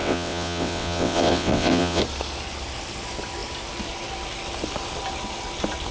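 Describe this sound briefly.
Chef's knife sawing and scraping through the hard, leathery dried crust of a dry-aged ribeye loin: scattered crisp scrapes and clicks.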